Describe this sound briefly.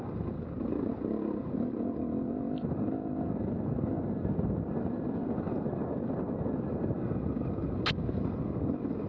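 Dirt bike engine running continuously while riding a rough forest trail, heard from on the bike, its pitch rising and falling as the throttle opens and closes.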